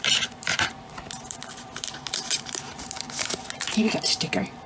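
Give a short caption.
Hands handling small plastic toy figures and a sticker card on a tabletop: a scatter of sharp clicks and taps, with several short papery rustles.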